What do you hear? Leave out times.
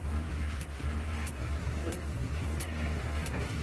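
A ballast train's hopper wagon rolling along the track, heard from on board: a steady low rumble of the running gear.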